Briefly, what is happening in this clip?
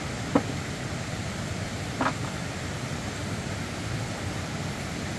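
Steady low background noise like wind or distant traffic.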